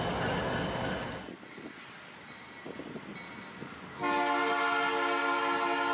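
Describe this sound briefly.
Train horn sounding long, steady chord-like blasts.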